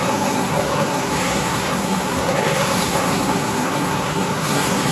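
Several motor-driven grass choppers running together with a steady mechanical hum, chopping fodder grass as it is fed through the cutters.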